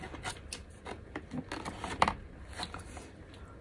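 Wooden chopsticks clicking and scraping against plastic food containers while picking up braised tofu, in scattered light taps with one sharper click about two seconds in.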